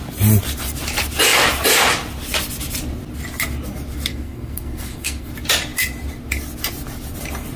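Cloth rubbing and wiping over a rifle's handguard rail, with scattered light clicks and knocks. Two short, loud hisses come about one and one and a half seconds in, and a steady hiss starts near the end.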